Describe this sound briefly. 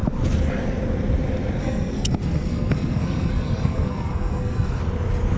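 Small boat motor running steadily with a faint steady whine, moving the aluminium boat, with wind on the microphone.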